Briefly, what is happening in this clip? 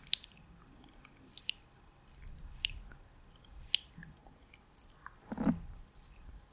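Close-miked mouth sounds: scattered wet clicks and smacks of the lips and tongue.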